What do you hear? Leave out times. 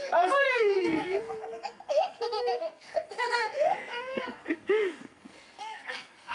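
Two-year-old toddler laughing hard, a long run of belly laughs one after another.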